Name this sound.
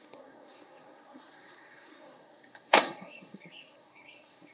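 bird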